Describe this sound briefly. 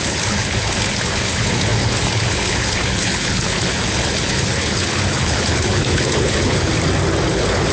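Steady rain, with water running down a cup-style rain chain from the roof eave and many small drips splashing.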